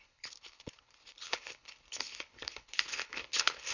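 A paper envelope being torn open by hand: a run of short rips and paper crinkles, sparse at first and getting denser and louder about one and a half seconds in.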